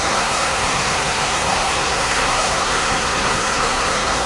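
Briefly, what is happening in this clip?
An electric power tool working wood, a steady motor hum under rough noise, as in the camper build-out.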